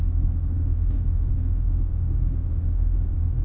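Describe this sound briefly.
Steady low rumble of a car's engine and road noise while it drives.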